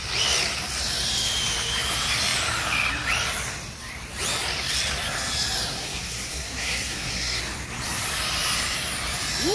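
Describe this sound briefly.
Arrma Typhon XL electric RC buggy driving on concrete: its motor whines up and down in pitch with the throttle over a steady rushing noise.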